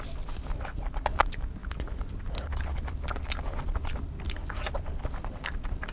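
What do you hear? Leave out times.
Close-miked eating sounds sped up to double speed: rapid chewing, biting and mouth smacks on rice, chicken and egg curry eaten by hand, a dense stream of quick clicks and smacks.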